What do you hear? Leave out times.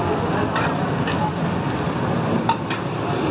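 Lacha parathas shallow-frying in a large round pan of oil, a steady sizzle as oil is ladled over them, with a few sharp clicks scattered through.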